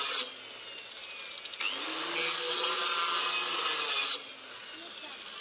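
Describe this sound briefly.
Handheld electric circular saw cutting a wooden formwork board, the motor's pitch dipping and recovering as the blade takes load.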